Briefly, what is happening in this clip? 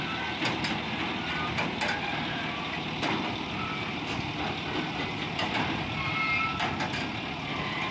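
Semi truck's diesel engine running as it slowly moves a flatbed trailer loaded with a steel shipping container, with repeated sharp clanks and knocks from the rig and its load.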